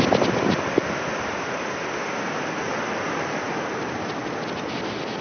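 Sea surf breaking and washing over a rocky shore: a steady rushing, with wind buffeting the microphone in the first second and a short knock about a second in.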